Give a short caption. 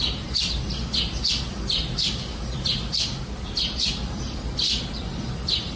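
Sparrows chirping.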